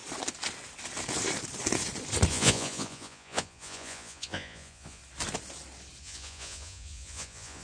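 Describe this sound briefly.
Blue disposable gloves being pulled on and worked over the hands close to the microphone: rubbery crinkling and rustling.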